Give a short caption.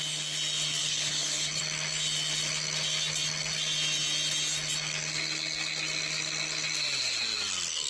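Handheld angle grinder cutting a wall tile: a steady motor whine under a grinding hiss.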